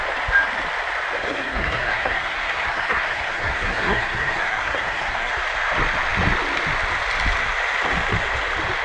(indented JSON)
{
  "title": "Venice, Italy - Canal hidrophone recording",
  "date": "2012-09-18 14:24:00",
  "description": "underwater vibrations of boat traffic and people walking",
  "latitude": "45.43",
  "longitude": "12.33",
  "altitude": "8",
  "timezone": "Europe/Rome"
}